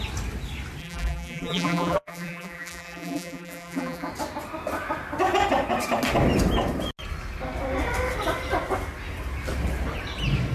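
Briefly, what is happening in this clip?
Domestic chickens clucking while they peck.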